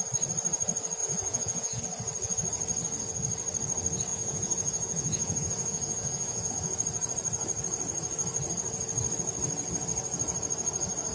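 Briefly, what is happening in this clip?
Crickets chirping in a steady, high-pitched chorus with a fast pulse, with a faint steady hum underneath.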